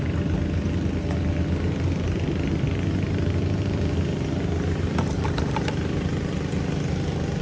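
An engine idling steadily with an even, low hum. A few faint clicks come about five seconds in.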